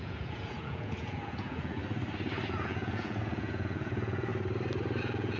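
A small engine running steadily with a low, even pulsing, growing louder over the last couple of seconds.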